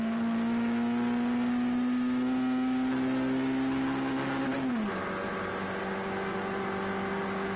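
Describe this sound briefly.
Hillclimb race car engine under hard load.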